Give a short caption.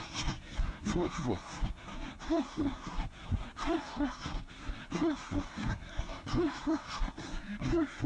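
A jogger's rhythmic breathing.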